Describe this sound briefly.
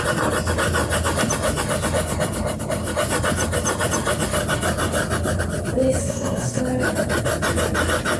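Colouring in with a drawing tool on paper: fast back-and-forth scribbling strokes that scratch steadily, stopping briefly a couple of times.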